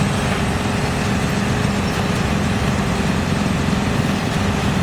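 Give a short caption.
Big Rotexmaster drum wood chipper, driven by a large electric motor, running and chipping palm wood, with an excavator's engine running alongside: a loud, steady heavy-machinery din.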